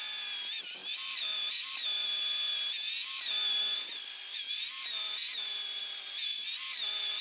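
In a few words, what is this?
hammer drill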